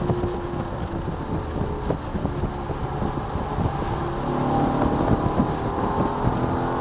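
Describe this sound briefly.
C5 Corvette Z06's LS6 V8 heard from inside the cabin at track pace.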